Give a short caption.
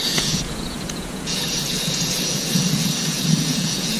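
A fly reel's click ratchet buzzing as line runs through it while a hooked fish is played.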